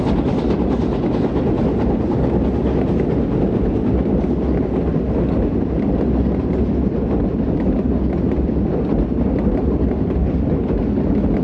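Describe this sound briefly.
Steam-hauled coal train crossing a steel girder bridge.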